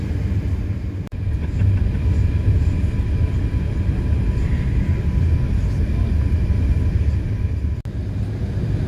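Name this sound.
airliner cabin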